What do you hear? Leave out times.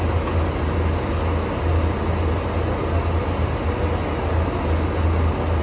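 A vehicle engine idling steadily, a constant low rumble with no change in speed.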